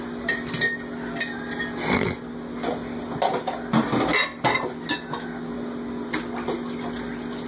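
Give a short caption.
Dishes and a cup clinking and knocking against each other in a kitchen sink as a small child handles them.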